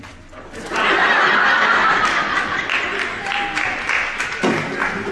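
Audience laughing, swelling up about half a second in and carrying on, with a few sharp knocks and taps among it.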